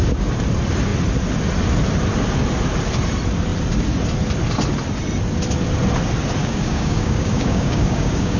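Wind buffeting the microphone over the rush of waves and spray along the hull of a sailing yacht beating close-hauled into a strong breeze, with a few faint clicks.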